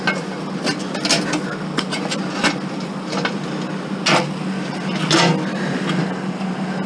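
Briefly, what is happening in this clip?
Tubular metal patio chair frame rattling and knocking as it is handled and bent by hand.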